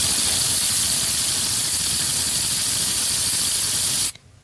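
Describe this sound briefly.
Aerosol spray-paint can: the mixing ball rattles as the can is shaken.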